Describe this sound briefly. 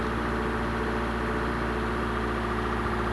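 A steady engine hum, as of a motor idling, running unchanged throughout, with a few faint knocks over it.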